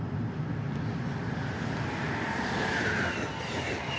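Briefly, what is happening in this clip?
Amtrak passenger train passing at speed, a loud rumble with a rapid rhythmic clatter of coach wheels over the rail joints.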